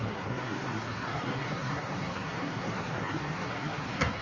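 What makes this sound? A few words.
dump truck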